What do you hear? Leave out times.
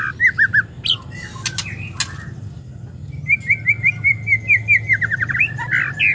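White-rumped shama calling in bouts of rapid repeated chattering notes and short gliding whistles.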